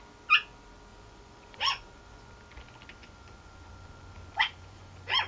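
African grey parrot imitating a dog's bark: four short barks with pauses between them.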